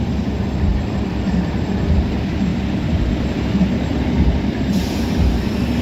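Heavy diesel trucks running close by, a steady low rumble. A faint hiss joins about four and a half seconds in.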